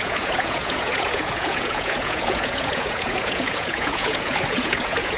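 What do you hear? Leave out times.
Shallow creek water rushing and trickling over rocks, steady throughout.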